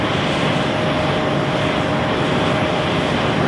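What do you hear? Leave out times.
Boeing 787-9's GEnx turbofan engines running at low taxi thrust.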